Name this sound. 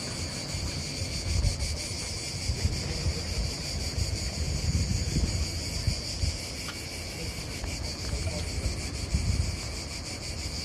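cicada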